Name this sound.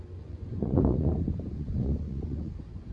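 wind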